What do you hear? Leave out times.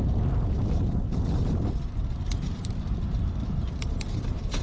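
Wind buffeting the microphone of a camera on a moving bicycle, a steady low rumble over street noise.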